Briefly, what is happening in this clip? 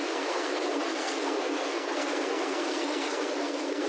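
Steady rushing wash of lake water lapping against shoreline rocks.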